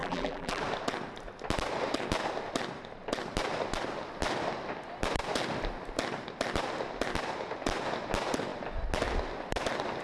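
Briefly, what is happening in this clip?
A 25-shot Aquarius consumer fireworks cake firing.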